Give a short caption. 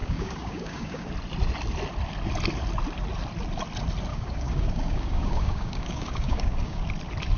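Outdoor wind rumbling on the microphone.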